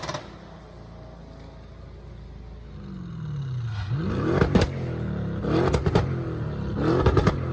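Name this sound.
car engine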